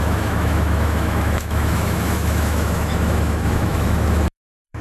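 Fishing boat's engine running steadily with the rush of churning water alongside the hull. The sound cuts out completely for about half a second near the end, then resumes.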